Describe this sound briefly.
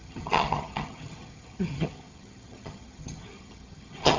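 A few light clicks and knocks of dishes and things being handled and set down on a kitchen counter.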